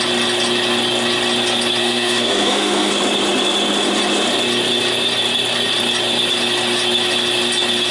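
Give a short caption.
Central Machinery 10-inch benchtop drill press running under load, a large twist bit cutting into steel tubing lubricated with thread-cutting oil, with a steady high-pitched whine over the machine's hum.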